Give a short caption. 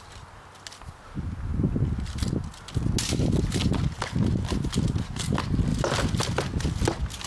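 Sword-and-shield sparring between two armoured fighters.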